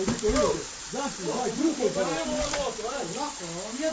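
Several people talking indistinctly over a steady hiss of shallow running water.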